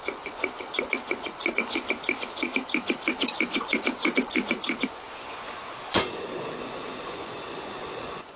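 Gas camping stove's piezo igniter clicking rapidly, the clicks speeding up for about five seconds, then the burner catching with a steady gas hiss. About a second into the hiss comes one loud sharp click, and the hiss cuts off near the end.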